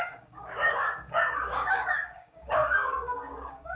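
A dog barking several times in the background, the barks coming in separate short bursts under a second apart.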